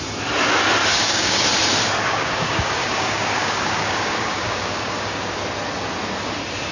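Water spray from a Belanger Saber touchless car wash hitting the car, heard from inside the cabin: a hiss that surges loudly about half a second in, then settles to a steady rush that slowly fades.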